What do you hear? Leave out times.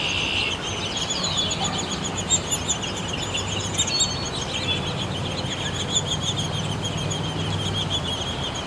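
Downy woodpecker nestlings begging from inside the nest cavity while an adult feeds them: a continuous high, rapid chattering of short notes.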